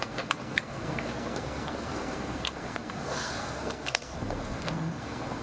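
Small plastic toy parts clicking and tapping as they are handled and pressed onto a plastic toy house, with a brief rustle about three seconds in, over a steady low background noise.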